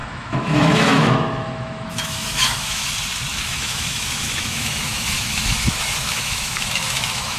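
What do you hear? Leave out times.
A steak searing in a very hot cast iron skillet, heated to about 850 degrees inside a pellet grill's pizza oven.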